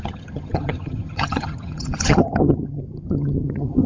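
Water splashing and sloshing around an action camera held by a swimmer, with a few sharp splashes. About two and a half seconds in, the sound turns muffled and dull as the camera goes underwater.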